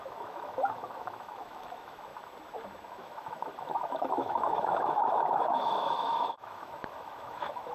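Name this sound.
scuba bubbles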